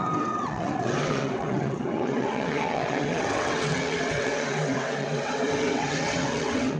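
Monster truck engines revving hard in an arena, the pitch stepping up and down as the throttle is worked. The sound drops away abruptly near the end.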